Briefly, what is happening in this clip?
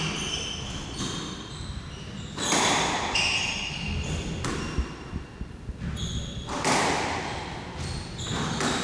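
A squash rally.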